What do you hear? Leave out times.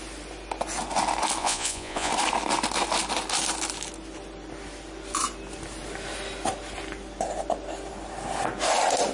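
Clinks, taps and scrapes of glass and metal tea things being handled.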